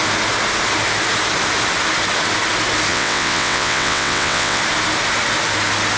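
Steady rush of brook water flowing through an underground culvert.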